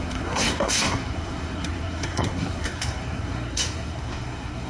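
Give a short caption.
Raymond electric pallet jack handling a shrink-wrapped pallet.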